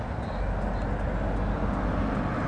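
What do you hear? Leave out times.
Vehicle engine noise, swelling and fading over a low rumble.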